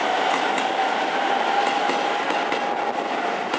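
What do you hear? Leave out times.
Japanese level-crossing warning bell ringing in an even, pulsing rhythm.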